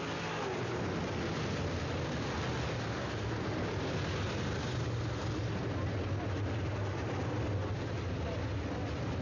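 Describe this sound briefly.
A field of IMCA Modified dirt-track race cars running at speed around the oval, their V8 engines making a loud, continuous blend. Individual engine notes rise and fall as cars accelerate off the turns and pass near the fence.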